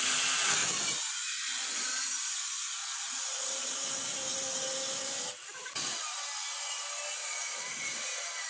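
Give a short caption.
Angle grinder with a sanding disc grinding and smoothing the cut edge of a granite countertop.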